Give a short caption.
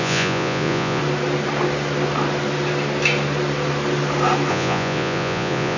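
Steady electric hum of a box fan's motor running, with a few light clicks and knocks as the engine block is rolled over on its stand.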